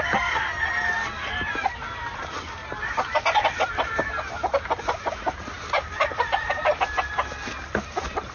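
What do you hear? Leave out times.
Gamefowl roosters crowing and clucking, several calling over one another from the pens.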